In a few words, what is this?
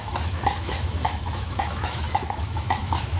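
horse hooves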